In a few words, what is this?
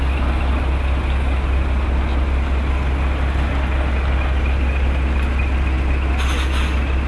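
sledgehammer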